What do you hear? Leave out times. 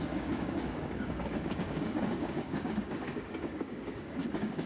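Amtrak passenger train of bi-level Superliner cars passing close by: a steady rumble of the rolling cars with repeated clicks of wheels over rail joints.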